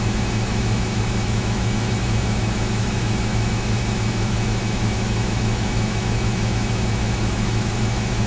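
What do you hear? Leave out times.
Steady, unchanging hum and hiss picked up by a computer's microphone, with a few fixed hum tones and no other events.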